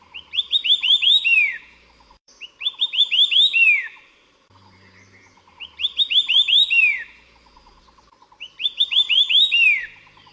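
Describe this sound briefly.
White-eared sibia singing.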